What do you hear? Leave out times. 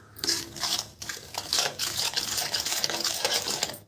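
Steel spoon scraping and clinking against a metal kadhai while stirring a thick milk-powder and sugar paste, with a few short pauses in the stirring.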